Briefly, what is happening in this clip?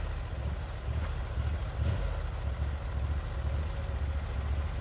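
Engine of a Norwood HD36v2 portable band sawmill running steadily.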